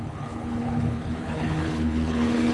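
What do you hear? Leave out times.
A motor vehicle's engine running nearby with a steady low hum that grows a little louder.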